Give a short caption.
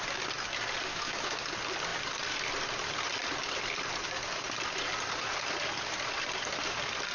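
A Lego Great Ball Contraption loop running, with dozens of small plastic balls clattering and tapping without let-up over the modules' pegged ramps, lifts and tracks.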